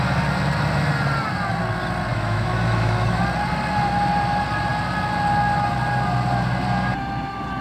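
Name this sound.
tractor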